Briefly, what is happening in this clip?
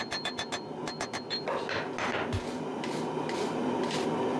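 Hand hammer forging a red-hot damascus steel bar on a steel anvil, the anvil ringing with each strike.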